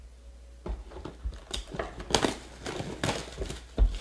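Plastic packaging of a trading-card hobby box crinkling and rustling in the hands as the box is picked up and handled, in a string of irregular crackles starting about a second in.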